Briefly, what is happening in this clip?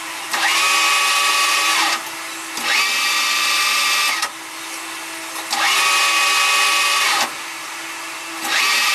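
Metal lathe cutting an aluminum tube with a carbide insert tool.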